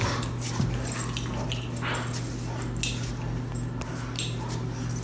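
Rottweilers play-fighting over a tug toy: faint dog vocal noises with short clicks and scuffles, the sharpest click about three seconds in, over a steady low hum.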